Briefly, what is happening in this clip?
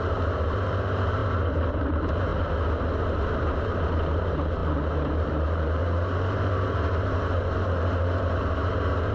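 Dirt-track race car engine running hard at racing speed, heard from inside the car's cockpit.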